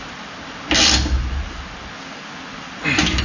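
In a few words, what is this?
ratchet wrench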